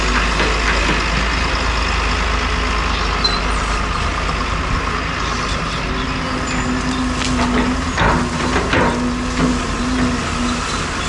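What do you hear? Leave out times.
Caterpillar hydraulic excavator's diesel engine running steadily under load as it digs and drags dirt and brush.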